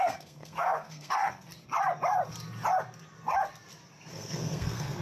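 A pug barks about seven times in quick succession, short sharp barks roughly every half second, then gives a lower, steadier growl for the last second and a half. It is play-aggression barking, the dog riled up in a rough game.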